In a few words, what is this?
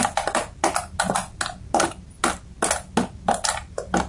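water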